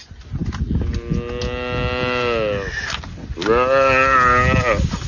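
A calf bleating in distress while a spotted hyena feeds on it alive: two long drawn-out calls, the first about a second in and the second about three and a half seconds in, each dropping in pitch at the end, over low rustling.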